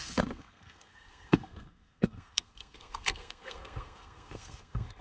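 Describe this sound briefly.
Handling noise around a fishing rod and its conventional reel.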